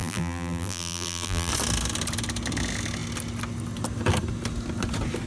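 Keys jangling and clicking in a doorknob lock as it is worked, with scattered small clicks and one sharp knock about one and a half seconds in.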